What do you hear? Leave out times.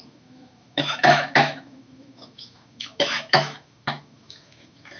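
A woman coughing and clearing her throat in short fits, several times over.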